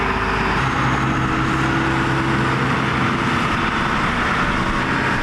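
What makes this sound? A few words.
tractor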